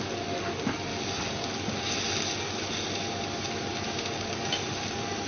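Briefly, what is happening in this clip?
Cubes of Chateaubriand beef sizzling steadily on a hot teppanyaki steel griddle, with a few light clicks of a knife and carving fork against the plate.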